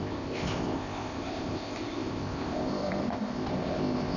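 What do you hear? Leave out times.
Class 483 electric train (ex-London Underground 1938 tube stock) pulling away from the platform.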